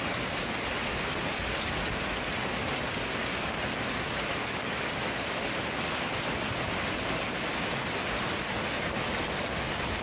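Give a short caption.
A hailstorm, hail and rain pelting down steadily onto a paved street and parked cars.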